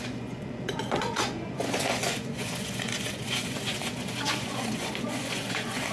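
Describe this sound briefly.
Black bubble-wrap plastic packaging crinkling and crackling as it is handled and unwrapped, in irregular crackles throughout.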